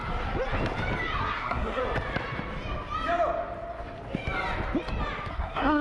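Players shouting across an echoing indoor football hall, with thuds of a football being kicked and played on artificial turf. A louder knock comes at the very end.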